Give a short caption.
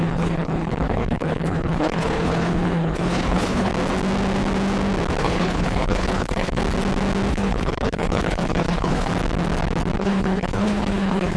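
Skip Barber race car engine running hard at race speed, very loud throughout, its pitch stepping up and down several times as the driver shifts gears and lifts for corners.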